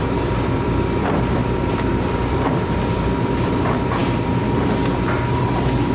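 Steady hum of noodle-making machinery running, with a light knock recurring about every second and a quarter.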